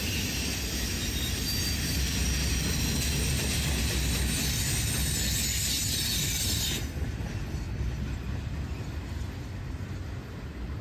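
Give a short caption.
Double-stack intermodal freight cars rolling past, steel wheels rumbling on the rails with a high wheel squeal on the curve.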